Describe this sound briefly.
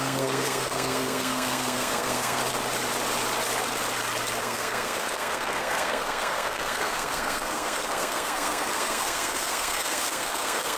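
Traxxas TRX-4 RC crawler towing two other RC trucks over dry leaf litter: a steady crunch and rustle of tyres on leaves and twigs.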